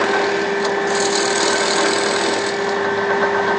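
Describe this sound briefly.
Wood lathe running with a steady hum while a hand-held turning tool cuts into the spinning plum-wood bowl blank, hollowing its inside. The hiss of the cut comes and goes as the tool is pushed in and eased off.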